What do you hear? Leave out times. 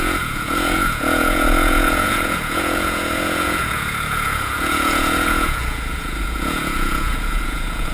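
Off-road dirt bike engine running as the bike is ridden over a rough, muddy trail, the throttle rising and falling, with knocks and clatter from the bike over bumps.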